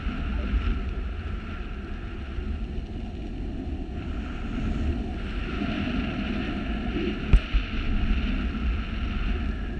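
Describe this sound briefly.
Wind rushing over the microphone of a skydiver's camera during the parachute descent.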